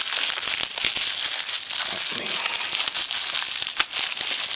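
Plastic bubble-wrap bag crinkling and rustling as it is handled, with a sharp click about four seconds in.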